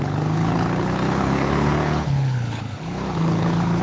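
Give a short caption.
Motorcycle engine pulling away.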